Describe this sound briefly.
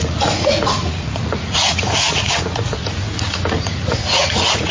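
Large kitchen knife slicing and shaving the fibrous husk of a young green coconut.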